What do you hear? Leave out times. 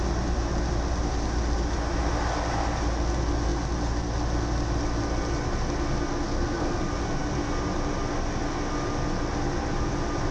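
Orlyval VAL automated light-metro train running at speed on its rubber tyres, heard from inside the car: a steady rumble of tyres on the guideway with a constant hum.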